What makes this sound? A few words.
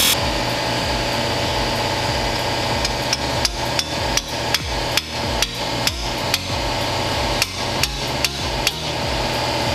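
air hammer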